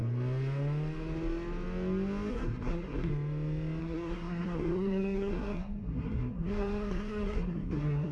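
Car engine accelerating through the gears, heard from inside the cabin. Its pitch climbs from a low idle, then drops at an upshift about two and a half seconds in and again about seven and a half seconds in, climbing more slowly after each shift.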